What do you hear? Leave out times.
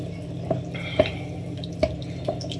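Wooden spoon stirring a thick, simmering chicken sauce in a pan: several soft knocks and wet squelches at irregular intervals, over a steady low hum.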